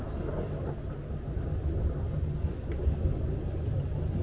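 Distant thunder rolling as a low, steady rumble that swells and eases without a sharp crack.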